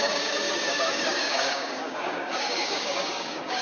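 Small geared electric motors of a LEGO robot whining as it drives and turns, the pitch sliding up and down, over a steady haze of hall noise.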